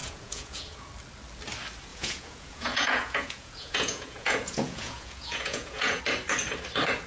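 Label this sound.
metal clinking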